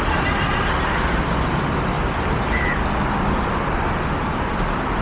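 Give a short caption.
Steady low rumble of city traffic.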